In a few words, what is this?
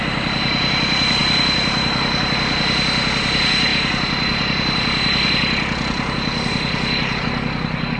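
diesel locomotive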